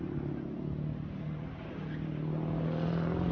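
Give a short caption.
Pickup truck engine revved up and held at high revs during a burnout, over the hiss of the spinning rear tires.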